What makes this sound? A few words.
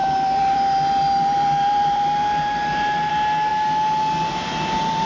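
jet engine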